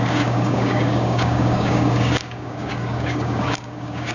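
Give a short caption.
A steady low hum, with faint clicks and rubbing as a router antenna is handled and screwed onto its rear connector.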